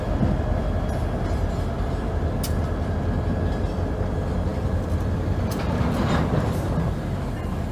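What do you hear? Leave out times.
CSX diesel road-switcher locomotive rolling slowly past with its engine running, a steady low rumble.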